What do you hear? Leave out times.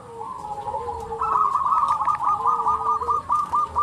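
Zebra dove (perkutut) calling: long runs of fast staccato rattling notes, the 'kerot', over a steady series of lower cooing notes, the 'bekur'.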